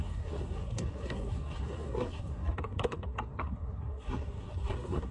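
Light clicks and plastic knocks of an air intake tube being pushed onto the throttle body and its hose clamp worked by hand, a cluster of clicks a little past the middle, over a steady low rumble.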